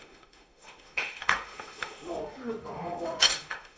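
Chopsticks and spoons clinking against ceramic bowls and plates during a meal: a few sharp clinks, the loudest about halfway through and again near the end.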